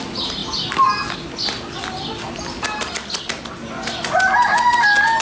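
A rooster crows once, starting about four seconds in, with one long call that rises, holds and falls. Small birds chirp repeatedly around it.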